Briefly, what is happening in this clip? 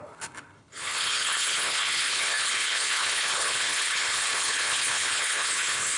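Breath blown by mouth into the valve of a vinyl inflatable swimming pool.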